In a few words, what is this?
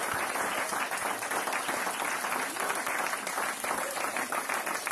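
audience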